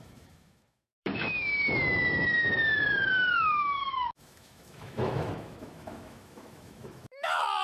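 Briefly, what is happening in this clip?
Thunder-like explosion rumble, rolling.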